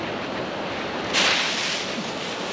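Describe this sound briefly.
Two sky rockets launch over steady surf.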